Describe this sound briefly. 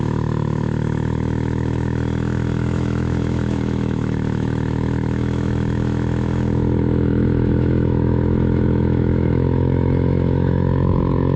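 A Yerfdog Spiderbox buggy's 150cc GY6 single-cylinder four-stroke engine with CVT transmission runs under load while driving.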